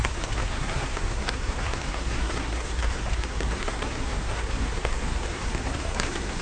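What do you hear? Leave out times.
Steady rain falling, with scattered sharper drop hits and a low rumble underneath.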